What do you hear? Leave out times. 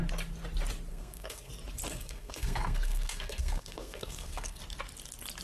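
Close-miked eating by hand: wet clicks and smacks of fingers working through rice and mutton, with biting and chewing.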